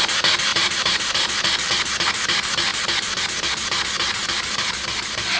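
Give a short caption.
Sandpaper rubbed in rapid back-and-forth strokes over the steel blade face of a Victorinox chef's knife, polishing out scratches.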